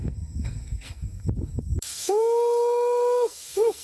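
Charcoal fire under a zinc sheet, heard as a low rumble with scattered crackles. About halfway through it cuts off, and a loud, steady whistle-like tone follows for over a second, bending up at its start and down at its end, then one short blip of the same pitch.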